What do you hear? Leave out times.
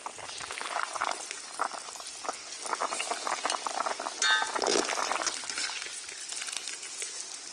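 Pig feet boiling in broth in a stainless steel wok, with a steady fine bubbling.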